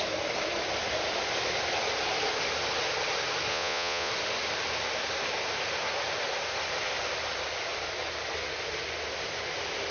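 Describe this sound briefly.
LEGO model train running on plastic track.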